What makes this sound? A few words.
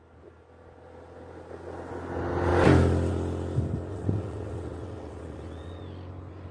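motorcycle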